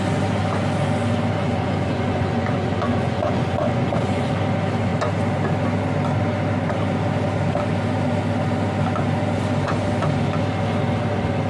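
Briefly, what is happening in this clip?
Beef mince and onions sizzling as they brown in a stainless steel pot, stirred with a wooden spoon that clicks and knocks against the pot now and then, over a steady hum.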